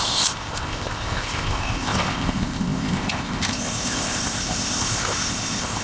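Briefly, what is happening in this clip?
Small wind-driven waves lapping on a sandy lake shore, with wind buffeting the microphone.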